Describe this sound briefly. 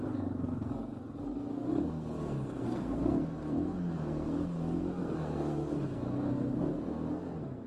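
Honda TRX350 FourTrax quad's single-cylinder four-stroke engine running at low speed.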